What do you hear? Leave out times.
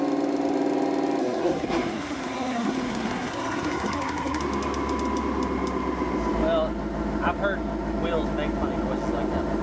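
Twin-turbocharged Ford Shelby GT350 V8 making a full-throttle pull on a chassis dyno at about nine pounds of boost.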